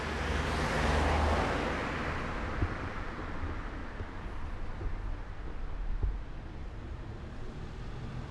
Perugia, Italy - fast traffic in the citycenter